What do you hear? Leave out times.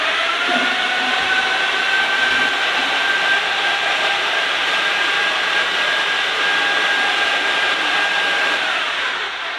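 Handheld electric mortar mixer from Harbor Freight switched on, its whine rising as it spins up.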